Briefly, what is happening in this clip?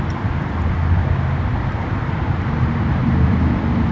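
Steady low rumble of distant road traffic, swelling a little and easing, with a few faint ticks over it.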